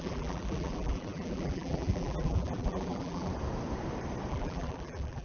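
Wind buffeting the microphone over the steady wash of ocean surf breaking on the beach.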